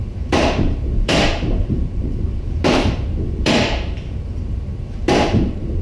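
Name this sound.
sword strikes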